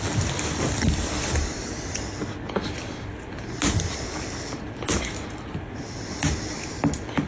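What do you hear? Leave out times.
Plastic zip-tie tails being snipped off flush with a small hand cutter.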